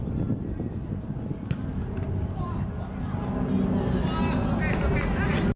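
Outdoor football match sound: voices of players and onlookers over a steady low rumble, with shouting strongest in the second half. There is one sharp knock a little under two seconds in, and the sound drops out for a moment just before the end.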